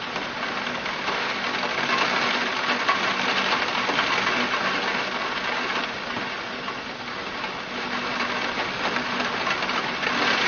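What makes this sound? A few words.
rain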